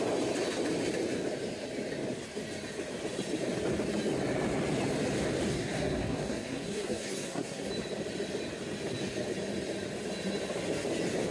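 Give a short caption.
Freight train of tank cars rolling past close by: steady steel-wheel-on-rail noise with the clickety-clack of wheels over rail joints.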